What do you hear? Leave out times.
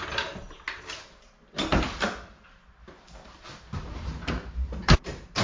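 Scattered clicks and knocks as a floor jack is worked and lowered.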